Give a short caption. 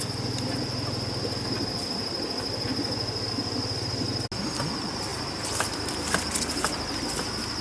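Insects trilling in forest, one steady high-pitched drone.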